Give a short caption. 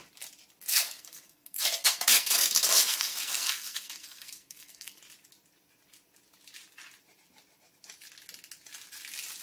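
Protective backing being peeled off laser-cut parts: several tearing rips.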